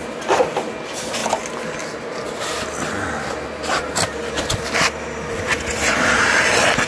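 Foam packing insert being pulled out of a 3D printer's frame: rustling and scraping of the foam with scattered knocks and clicks, and a longer scrape about six to seven seconds in.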